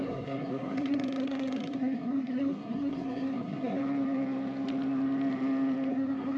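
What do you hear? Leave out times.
Boat motor running steadily with a strong humming tone.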